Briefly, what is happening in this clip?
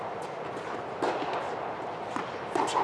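Tennis ball struck by racquets and bouncing on a hard court during a baseline rally.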